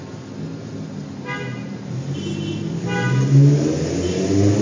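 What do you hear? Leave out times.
A motor vehicle passing.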